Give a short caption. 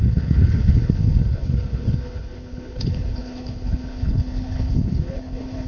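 Wind buffeting the microphone in uneven gusts of low rumble.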